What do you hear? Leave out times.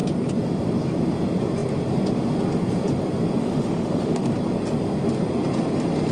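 Steady cabin noise inside a jet airliner taxiing: an even engine hum and rumble.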